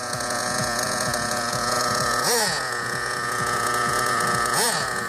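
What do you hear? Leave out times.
Small nitro engine of an RC buggy running at a steady idle.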